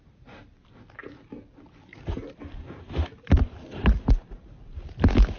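A dog sniffing and nosing right against the microphone, a run of irregular snuffs and thumps that grow louder, the loudest a little past halfway and again near the end.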